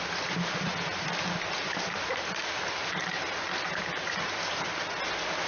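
A cloth rubbing and wiping over the plastic lid of a wet/dry shop vacuum, with scattered light plastic taps and clicks as it is handled.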